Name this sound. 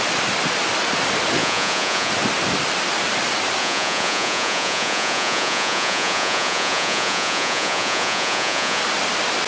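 waterfall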